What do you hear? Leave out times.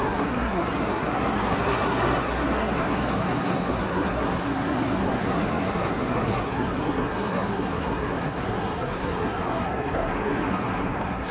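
Busy city street traffic: car and bus engines and tyres, with trams passing.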